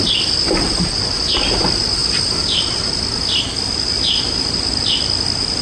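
Summer insect chorus: a steady high-pitched drone with a short falling chirp repeating about every three quarters of a second, over a low rumble.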